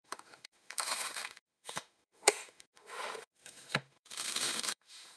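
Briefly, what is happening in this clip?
Busy handling clatter of food being put away: a string of short clicks and knocks from plastic containers and bins being set down and handled, with plastic packaging crinkling and tearing between them.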